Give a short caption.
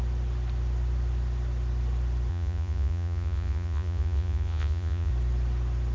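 A steady low hum with a few faint clicks scattered through it.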